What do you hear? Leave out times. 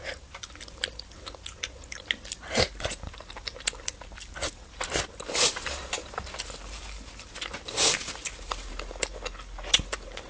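Close-miked chewing and biting of soft Indian sweets such as rasgulla and gulab jamun, with irregular mouth clicks and smacks throughout.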